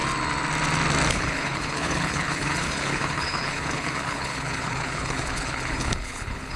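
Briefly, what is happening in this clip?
Tricopter's electric motors and unbalanced propellers whining steadily, picked up by the on-board camera together with rushing air, a few sharp knocks and short high beeps now and then.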